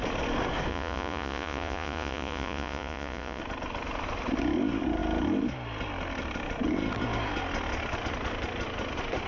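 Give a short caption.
Sherco enduro motorcycle engine running while being ridden, the revs rising and falling, under a constant rush of noise.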